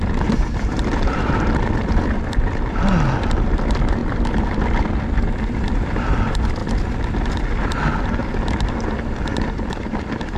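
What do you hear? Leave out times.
Ibis Ripmo V2 mountain bike rolling over a rocky trail.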